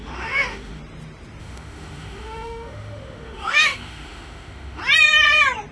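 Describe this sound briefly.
Female Bengal cat in heat calling.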